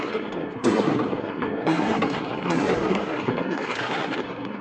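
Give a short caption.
Aerial fireworks bursting in a continuous barrage.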